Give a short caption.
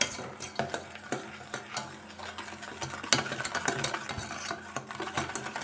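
Wire whisk beating yogurt and powdered sugar in a metal pan, its wires scraping and clicking against the pan over and over.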